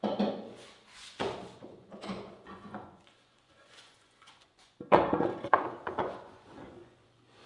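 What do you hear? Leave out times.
Hand tool scraping across a wooden seat blank in quick repeated strokes.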